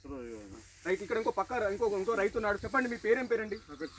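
A man speaking loudly and continuously, with a faint steady high hiss underneath.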